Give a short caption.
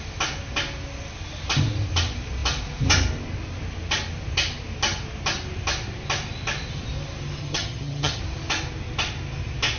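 A small machine running.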